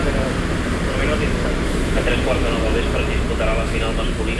Barcelona: Tram stop with radio
Barcelona, Spain